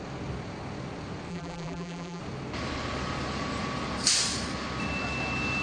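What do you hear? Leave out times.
Engines of emergency vehicles idling at the roadside.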